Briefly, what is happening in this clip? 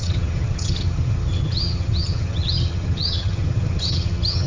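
Songbirds calling.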